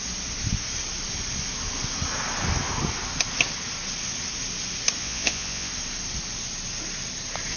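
Steady hiss with irregular low rumbling from a handheld camera being moved about, and a few sharp clicks around the middle.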